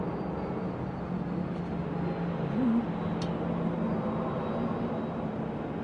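Steady engine noise of a landing aircraft, with a single sharp click a little past halfway.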